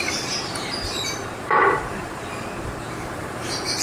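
A sauce bottle knocking once on the kitchen counter about one and a half seconds in, a single sharp clack that dies away quickly.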